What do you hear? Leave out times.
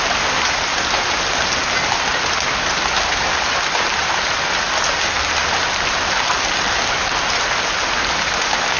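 Heavy rain falling on a water surface: a steady, dense hiss of countless drops, with a few sharper individual drop ticks.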